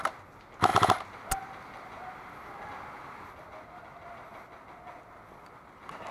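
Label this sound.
airsoft rifle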